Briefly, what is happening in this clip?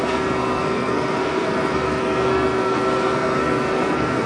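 A boat's engine running steadily with a constant multi-tone drone, heard on board.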